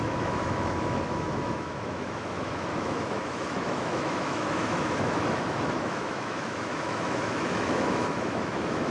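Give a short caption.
Steady rumble of idling diesel semi-truck engines.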